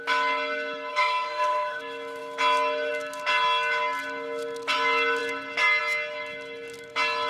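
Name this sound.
church bell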